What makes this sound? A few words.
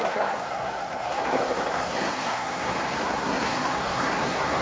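train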